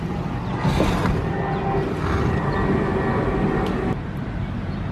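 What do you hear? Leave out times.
Outdoor ambience: a steady low hum of road traffic with wind on the microphone.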